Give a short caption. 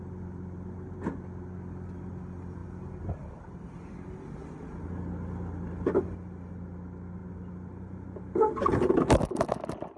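Ford Ranger pickup engine idling steadily, with a few light clicks.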